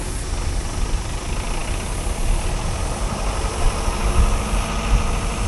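Heavy tractor truck engine running with a deep, steady rumble. A higher hiss joins about one and a half seconds in and cuts off suddenly near six seconds.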